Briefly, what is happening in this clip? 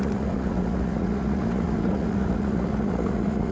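Motorcycle engine running at a steady cruising speed on the move: an even hum that holds one pitch, over road and wind noise.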